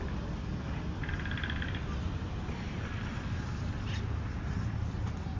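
Outdoor city ambience at a busy lookout: a steady low rumble with faint voices of people nearby, and a brief high chattering sound about a second in.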